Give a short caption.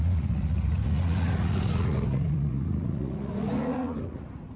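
Aston Martin DB11 engine running with a deep, steady note.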